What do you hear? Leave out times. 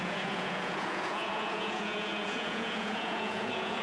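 Large football stadium crowd chanting and cheering loudly: a dense, steady roar of thousands of voices with a sung chant coming through it.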